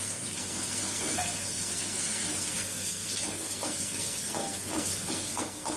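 Chopped onion hitting hot oil in a kadai and sizzling steadily as it fries. A spatula stirs it, with a few short scrapes and taps against the pan about three to five seconds in.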